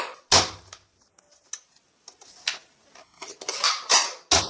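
Irregular sharp clicks and clacks of plastic toy guns being handled, about a dozen of them with short gaps between.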